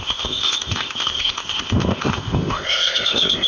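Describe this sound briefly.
A pair of black-footed albatrosses dancing in courtship: rapid runs of bill clacking mixed with whistling, braying calls.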